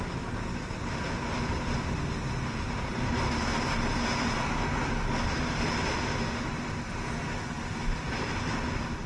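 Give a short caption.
Motorcycle ride heard from a camera on the bike: wind buffeting the microphone over the sport bike's engine running.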